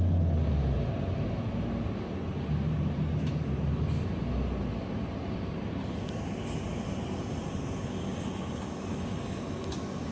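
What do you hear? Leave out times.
New Flyer D40LF diesel transit bus heard from inside while under way.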